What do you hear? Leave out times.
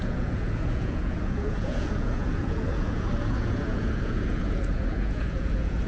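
City street traffic: cars driving past on the road, a steady low rumble of engines and tyres.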